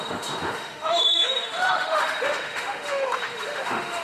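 Court-side voices of players and spectators on an outdoor 3x3 basketball court, with faint knocks of play. A short, high, steady tone sounds about a second in and lasts about a second.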